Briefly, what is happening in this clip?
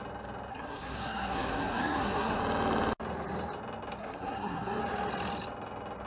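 Wood lathe spinning a dry maple platter blank while a turning tool cuts its face: a rough scraping of steel on wood that swells and eases in strokes, over the steady hum of the lathe's motor.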